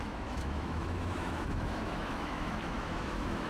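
Street traffic noise: a steady low rumble of passing vehicles in a city street, with a few faint ticks.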